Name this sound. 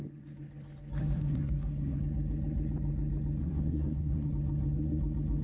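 car exhaust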